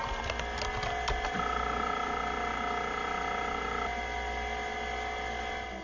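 An old computer running just after starting up: a steady whine and low hum from its drives and fan, with scattered sharp clicks. A higher steady tone joins from about one and a half to three and a half seconds in.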